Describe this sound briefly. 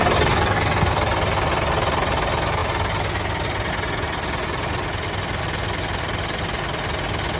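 Scania R440 truck's inline-six diesel engine idling steadily.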